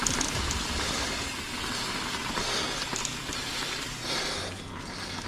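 Rocky Mountain Altitude mountain bike rolling along a dirt singletrack covered in dry fallen leaves: steady tyre noise on dirt and leaves, with scattered clicks and rattles from the bike.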